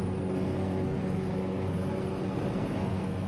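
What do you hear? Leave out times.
Single-engine propeller aircraft's engine and propeller droning steadily in flight, heard from inside the cockpit: a constant low hum with a few steady higher tones over cabin noise, no change in power.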